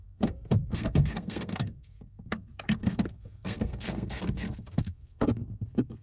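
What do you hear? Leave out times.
Ratchet wrench on a socket extension clicking in irregular bursts as it loosens the 10 mm bolts holding a clutch pedal bracket, with metal-on-metal clinks from the tool and bracket.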